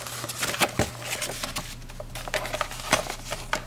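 Handling noise from unpacking a Play-Doh playset: a paper map rustling and light, irregular clicks and taps of plastic cans and toy pieces, over a steady low hum.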